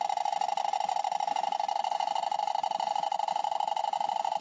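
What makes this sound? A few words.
toy water wheel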